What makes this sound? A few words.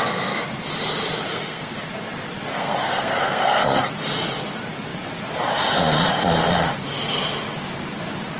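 snoring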